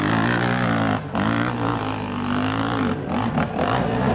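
Motocross bike engine revving hard, its pitch climbing and falling as the throttle is worked, with a short cut in the throttle a little over a second in.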